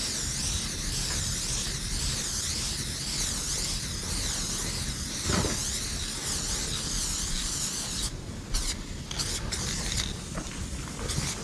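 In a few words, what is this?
spray can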